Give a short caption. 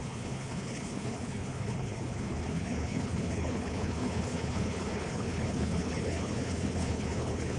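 A vehicle engine runs steadily on the move, with road and wind noise.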